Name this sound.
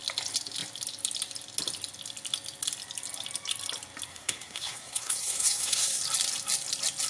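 frying oil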